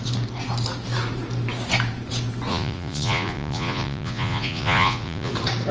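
A Maltese puppy and a large Pyrador (Great Pyrenees–Labrador mix) play-wrestling on a carpet: irregular scuffling with short dog vocal sounds throughout.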